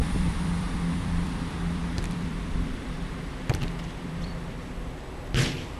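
A football kicked once with a sharp thud about three and a half seconds in, then a louder crash about two seconds later as the ball strikes the goal or the pitch fencing. Wind rumbles on the microphone at the start.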